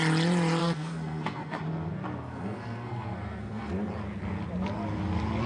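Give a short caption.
Fiat Uno Turbo's turbocharged four-cylinder engine revving hard through the gears, its pitch climbing and dropping with each shift.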